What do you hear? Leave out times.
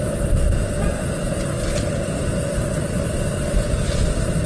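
Portable camping gas stove burner running with a steady rumbling roar, heating the pan before frying. A few sharp metal clinks of cookware come through over it.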